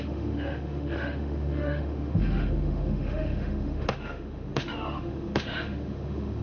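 A steady low rumble in a film soundtrack that deepens a little before the middle, with faint short repeated sounds above it and three sharp cracks a little after the middle.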